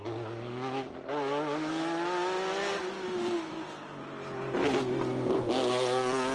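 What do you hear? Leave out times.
Lancia Stratos HF Group 4 rally car's Ferrari Dino 2.4-litre V6 revving hard, climbing through the gears with quick shifts. The revs fall back and it pulls hard again several times.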